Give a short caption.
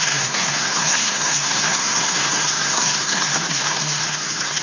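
Water spraying off a spinning scooter front tyre and splashing against the bodywork and floor.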